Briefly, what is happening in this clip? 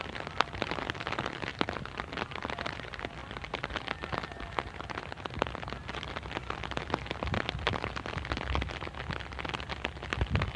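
Wind across a wheat field on a handheld microphone: a steady, dense crackling rustle.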